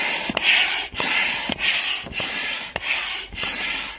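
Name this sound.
hand pump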